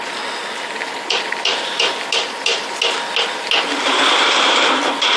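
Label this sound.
tapping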